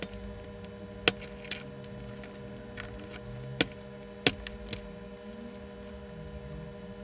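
Small sharp clicks as a blade picks at the dried glue holding the plastic knurled knob that clamps the deflection coils onto a miniature CRT's neck, four louder ones spread over the seconds, over a faint steady hum that stops near the end.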